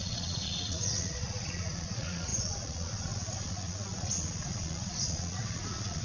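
Outdoor tree-canopy ambience: a steady high insect-like drone over a low rumble, with a short high chirp about four times.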